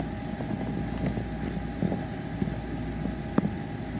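Steady low background hum of a quiet room, with a faint steady tone and a few faint clicks, the sharpest about three and a half seconds in.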